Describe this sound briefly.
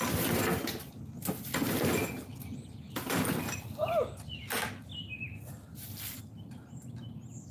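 Irregular rustling and scraping noises in uneven bursts, with birds chirping in the background.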